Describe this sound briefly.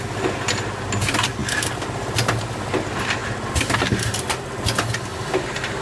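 Automatic rotary bottle filling and capping machine running: a steady motor hum under frequent sharp clicks and clacks as bottles and caps move through the star wheel and cap feed.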